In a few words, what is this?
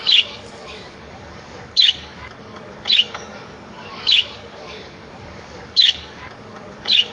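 bird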